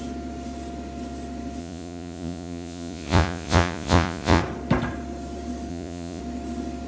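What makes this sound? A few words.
power hammer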